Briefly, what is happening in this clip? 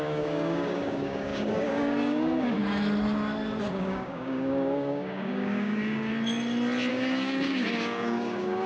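Yamaha R1 1000 cc inline-four motorcycle engine in a Fiat X1/9-based race car, revving hard on track.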